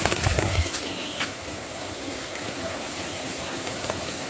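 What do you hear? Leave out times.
Steady rain falling on trees and foliage, an even hiss.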